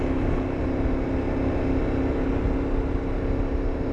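Yamaha Ténéré 700's 689 cc parallel-twin engine running at a steady cruise on a gravel road, its pitch holding level over a low rumble.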